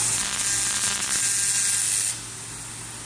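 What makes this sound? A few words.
laser cutter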